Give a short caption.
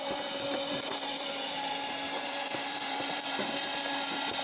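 Steady machine hum with a higher whine that slowly drifts in pitch, overlaid with frequent sharp clicks and rattles.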